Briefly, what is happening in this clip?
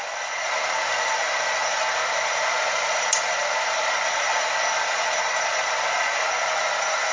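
Homemade belt-driven end mill and slitting saw sharpener running: a steady whir from its electric motor and grinding wheel.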